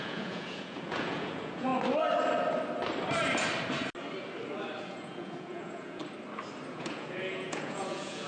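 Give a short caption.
Indistinct voices echoing in a large indoor hall, with several sharp, heavy thuds scattered through it.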